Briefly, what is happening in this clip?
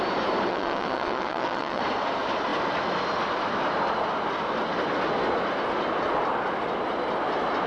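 NZR J class steam locomotive J1211 working its excursion train past, a steady heavy rumble of engine and carriages on the rails.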